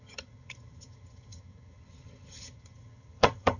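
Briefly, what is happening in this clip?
Hands handling a trading card and sliding it into a clear plastic card holder: light clicks and plastic rustling over a steady low hum.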